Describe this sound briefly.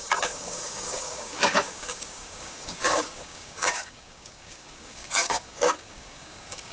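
Irregular sharp clicks and knocks of a metal utensil against an aluminium cooking pot, about a dozen in all.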